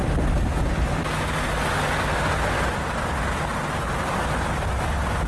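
Steady rush of wind and road noise heard from inside a car cruising at highway speed.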